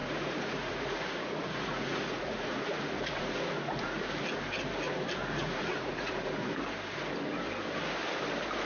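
A stream of running water splashing onto a gutted fish and a concrete floor, a steady rushing, with a run of sharp clicks and taps in the middle as the fish is handled and rinsed.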